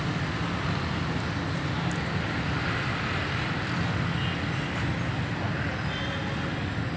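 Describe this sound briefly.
Steady rumble and hiss of road traffic, with no single vehicle standing out.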